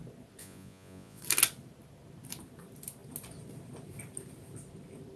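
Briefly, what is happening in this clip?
Clear plastic wrapper crinkling as a beef snack stick is handled.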